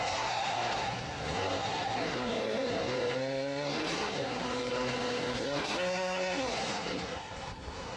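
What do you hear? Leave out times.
Jet ski engine driving an aluminium dinghy at speed, over a steady rushing noise.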